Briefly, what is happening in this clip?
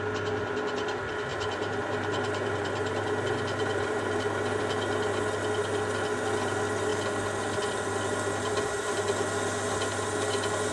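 Benchtop drill press with a 250 W motor running smoothly with a steady hum while its bit drills down into a steel bar.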